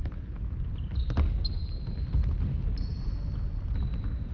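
Futsal ball being kicked and bouncing on the court, a string of sharp knocks over a steady low rumble, with high squeaks from about a second in.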